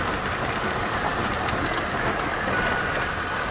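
Car driving on a rough unpaved road, heard from inside the cabin: a steady rumble of tyres and engine with rattling and scattered short clicks.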